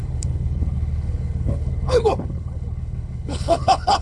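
A man bursting into loud, rapid, manic laughter ("hahahaha") about three and a half seconds in, after a short falling shout about two seconds in, over a steady low rumble.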